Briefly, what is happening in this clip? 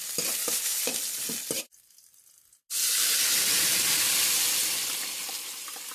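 Hot oil sizzling in an aluminium pan as a tadka for dal is fried: dried red chillies, garlic, seeds and tomato hit the oil. There are three loud stretches of sizzling, each starting abruptly and dying down, the last as the tempering meets the cooked dal.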